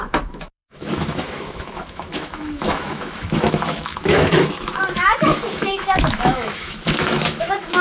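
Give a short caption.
Handsaw cutting through a wooden board.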